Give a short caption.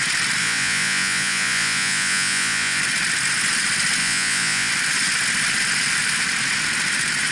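Racing kart engine running steadily, mixed with heavy wind rush on a helmet-mounted microphone.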